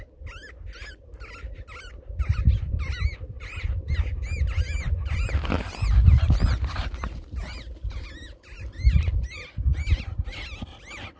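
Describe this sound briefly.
Newborn weasel kits squeaking, a long run of short, high-pitched squeaks repeated over and over, with a few low rumbles at times.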